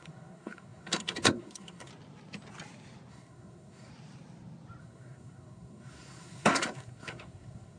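Metal mailbox door with a magnetic latch being handled: a cluster of sharp clacks about a second in as the door is pulled open, a few light knocks after it, and another loud clack about six and a half seconds in.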